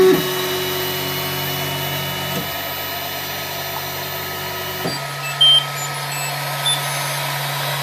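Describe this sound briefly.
MakerBot Replicator 2 3D printer running, its stepper motors whining in steady tones as it prints the final layers.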